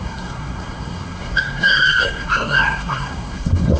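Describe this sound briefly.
Puppies whimpering and yipping: short high-pitched cries in quick runs, coming in three bunches.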